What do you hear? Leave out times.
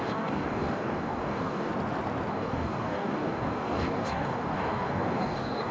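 Water running steadily, a continuous babbling rush.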